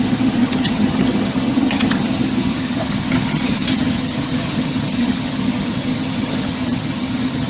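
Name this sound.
room tone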